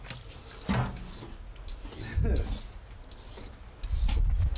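Crappie shifting and rubbing against one another and the stainless steel box as a hand moves among them, with a few sharp knocks. A low rumble comes in near the end.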